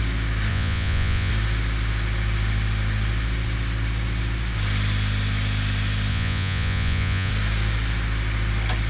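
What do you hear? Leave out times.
Case 580E backhoe's diesel engine running steadily while the hoe digs, its note shifting a few times as the work load changes. A few sharp knocks sound over it.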